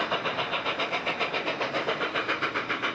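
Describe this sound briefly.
Steam locomotive 5917 approaching under steam with a steady hiss and a rapid beat.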